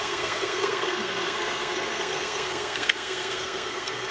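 Electric stand mixer running steadily on medium speed, its beater creaming coconut oil and palm shortening. A brief click about three seconds in.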